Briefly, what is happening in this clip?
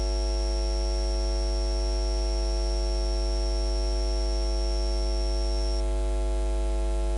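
Steady electrical mains hum with a stack of steady overtones.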